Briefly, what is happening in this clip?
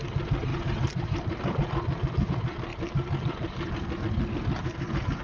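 Small boat engine running steadily, a low rumble with a constant hum.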